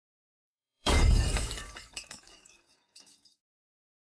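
Glass shattering: one sudden crash about a second in, followed by tinkling pieces that die away over a couple of seconds.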